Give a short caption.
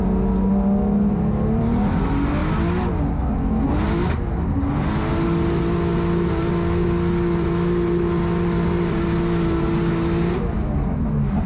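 BMW E46 drift car's engine heard from inside the stripped, caged cabin.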